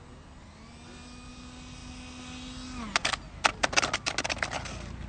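Electric ducted fan of a small foam RC jet whining, growing louder, then winding down about three seconds in as the power is cut. A burst of sharp knocks and rattles follows.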